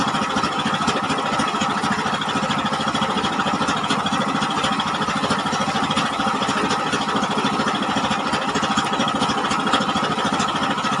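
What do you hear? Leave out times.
Steady drone of an engine running aboard a lift-net fishing boat, unchanging throughout.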